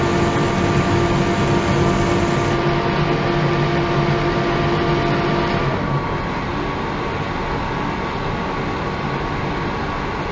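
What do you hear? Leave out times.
Ultrasonic tank running with water circulating through it: a steady rushing noise with faint steady tones.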